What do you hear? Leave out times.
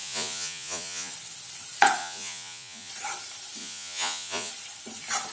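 Wooden spatula stirring and scraping potato pieces frying in a metal saucepan, with irregular knocks against the pan over a steady frying sizzle.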